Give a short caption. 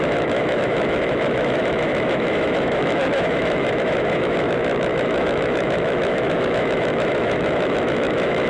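Several Go-ped scooters' small two-stroke engines running and idling together, a loud, steady drone.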